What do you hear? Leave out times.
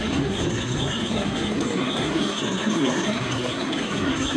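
Ride-on miniature railway train, hauled by a miniature Class 43 HST locomotive, heard from on board: a steady rumble and clatter of the wheels running on the track.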